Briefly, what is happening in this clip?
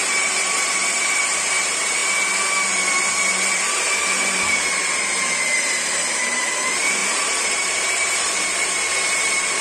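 Rotary car polisher running steadily with a buffing pad and polishing compound on a car's painted door.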